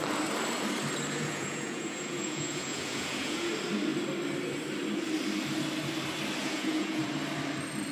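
Electric motors and propellers of several small indoor RC foam planes buzzing steadily as they fly around the hall.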